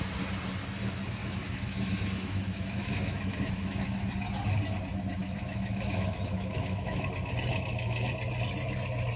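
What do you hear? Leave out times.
1970 Pontiac GTO's V8 idling steadily through its dual exhaust, with an even, unchanging note.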